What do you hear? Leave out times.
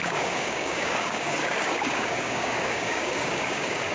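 Shallow rocky stream flowing steadily.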